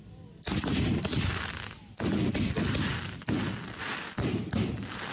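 Consumer aerial fireworks going off in quick succession. Four sharp booms come about a second apart, each trailing off in a long crackle.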